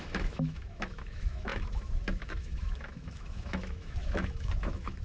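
Irregular small splashes and slaps of water against a wing-foil board riding through light chop, over a low rumble of wind on the microphone.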